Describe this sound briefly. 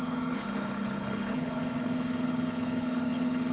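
Triton Plus key cutting machine milling a Hyundai key blade: the spindle motor hums steadily.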